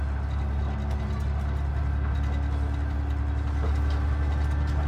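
Diesel railcar's underfloor engine running steadily, heard from inside the passenger cabin as the train moves, with a few faint clicks.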